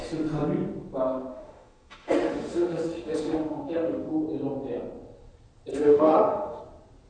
A course of economy, in the Agora auditoire.
Ottignies-Louvain-la-Neuve, Belgium